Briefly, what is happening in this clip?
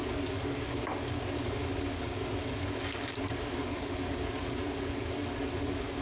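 Food sizzling in an oiled frying pan, with a few sharp clicks of utensils.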